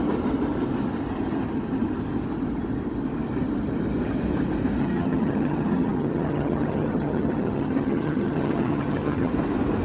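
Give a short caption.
Train passing on the rails, a steady rumble and rush of wheel noise.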